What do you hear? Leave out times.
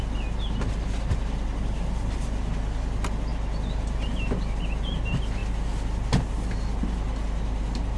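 Steady low rumble of a heavy motorhome's engine.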